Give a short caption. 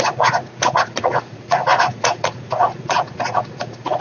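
Stylus writing on a pen tablet.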